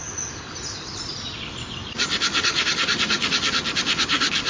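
Small hand saw cutting through a resin-soaked pine branch stub (fatwood), starting about two seconds in with quick, even back-and-forth rasping strokes, several a second. Before it, only faint woodland ambience with a brief bird note.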